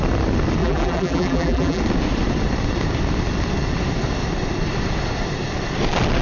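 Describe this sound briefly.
Space Shuttle ascent noise picked up by a camera riding on the launch stack: a steady rumble from the solid rocket boosters and main engines.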